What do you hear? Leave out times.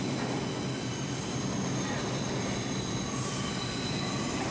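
R142 subway train pulling out of the station, its cars running past close by in a loud, steady rush of wheel-on-rail noise.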